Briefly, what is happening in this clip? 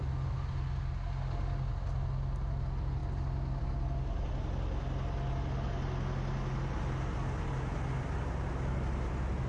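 Big diesel truck engine running steadily, a deep constant drone with no change in speed.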